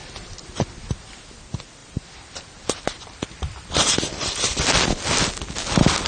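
Rabbits moving about and nudging a red rubber Kong chew toy on a fabric-covered floor. Scattered small clicks and taps give way to rustling and scuffling about three and a half seconds in, with one sharp thump about five and a half seconds in.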